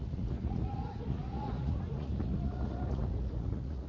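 Wind buffeting the microphone over the rush and splash of water along a six-seat outrigger canoe's hull as the crew paddles, with faint distant voices.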